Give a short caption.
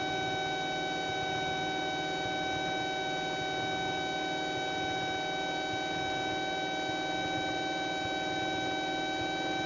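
Cessna 172's engine and propeller droning steadily, heard inside the cockpit, with a few constant high whining tones over a noisy hum that never changes.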